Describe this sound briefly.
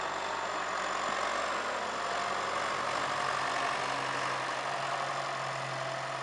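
John Deere farm tractor's diesel engine working under load as it drags a multi-shank ripper through the soil.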